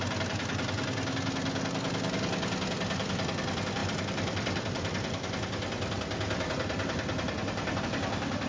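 Bajaj RE Compact BS6 diesel auto rickshaw's single-cylinder engine idling steadily with a rapid, even beat.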